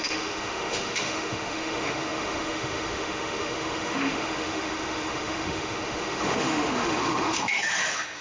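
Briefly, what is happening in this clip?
Automatic horizontal tapping machine running through its cycle: a steady motor hum with a constant tone, metallic clicks and clinks, and a whine that slides in pitch during each working stroke.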